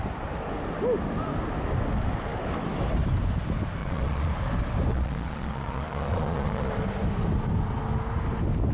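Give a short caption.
Steady road and traffic noise of vehicles moving on a freeway, with a few faint short tones rising out of it now and then.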